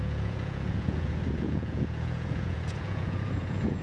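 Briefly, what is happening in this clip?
Street traffic, mainly a large vehicle's engine running with a steady low rumble.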